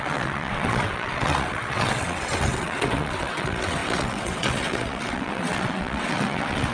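HO-scale model freight train running on the layout track: a steady motor hum and rumble with scattered clicks from the wheels on the rails, one sharper click about four and a half seconds in.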